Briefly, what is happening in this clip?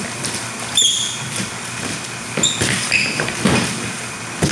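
Fencing with steel longswords: a run of sharp knocks and clashes, some briefly ringing, with short voices calling out in between.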